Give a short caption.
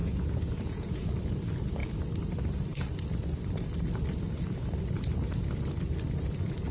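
Wood fire burning in a fireplace: a steady low rumble with scattered sharp crackles and pops, a few of them louder.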